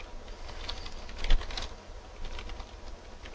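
Typing on a computer keyboard: irregular key clicks, with a quick cluster of keystrokes about a second in, over a steady low hum.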